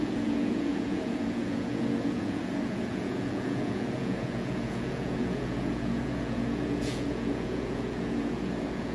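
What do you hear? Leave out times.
Paccar MX13 inline-six diesel engine running steadily on a test stand, an even, unchanging note that shows it running well.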